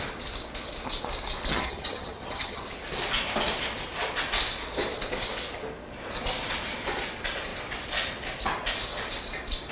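Two dogs eating from their food bowls: rapid, irregular chewing and clicking, with a brief lull about five and a half seconds in.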